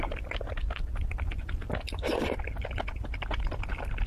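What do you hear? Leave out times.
Close-miked mouth sounds of a person eating dessert: steady chewing.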